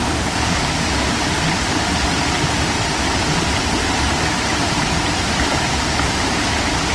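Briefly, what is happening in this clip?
Small waterfall cascading over stone ledges into a shallow pool: a steady rush of falling and splashing water.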